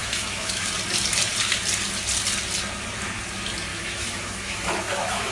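Water running and splashing on a tiled floor, with the wet rubbing of hands scrubbing a dog's soapy, lathered coat during its bath.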